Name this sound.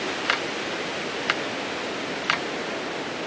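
metronome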